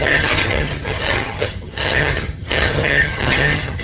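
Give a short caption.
Sounds of a resistance-band workout.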